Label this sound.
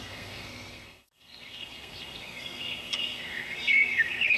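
bird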